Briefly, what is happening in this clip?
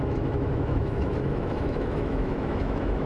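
Semi truck running down the highway, heard from inside the cab: a steady engine drone mixed with tyre and road noise.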